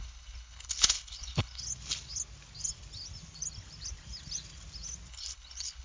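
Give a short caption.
Yellow-vented bulbul nestlings begging at the nest.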